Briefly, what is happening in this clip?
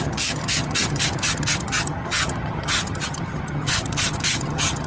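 Hand trigger spray bottle squirting cleaner onto an alloy wheel.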